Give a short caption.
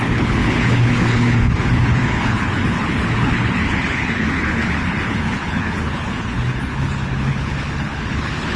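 Steady city street traffic noise heard while moving along the road.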